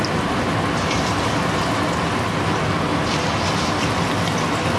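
Coated chicken pieces sizzling steadily in hot oil as they are dropped in to deep-fry, with faint crackling.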